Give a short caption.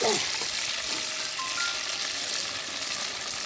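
Gram-flour-battered prawn pakodas deep-frying in hot oil in a kadai, a steady sizzling hiss.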